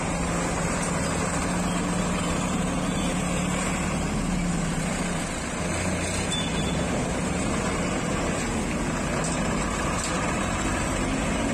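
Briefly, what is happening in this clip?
Road traffic moving over a railway level crossing: truck and motorcycle engines running steadily.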